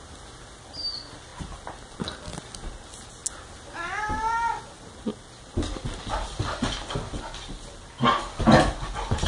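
Husky/Lab mix puppy giving one short whine about halfway through. It is followed by scuffling and paw clicks on a tile floor as the puppy and a cat tussle, loudest near the end.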